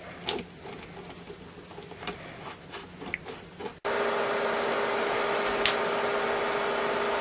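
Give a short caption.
An electric arc welder welding the metal plate of a Citroën DS rear engine mount.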